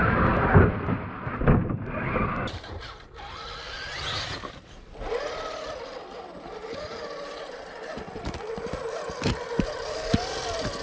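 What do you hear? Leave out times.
Traxxas TRX-4 Sport RC crawler driving over crusted snow and ice: its electric motor and gears whining, which rises and falls with the throttle, over many crunching clicks from the tyres.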